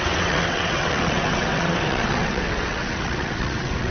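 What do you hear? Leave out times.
Road traffic.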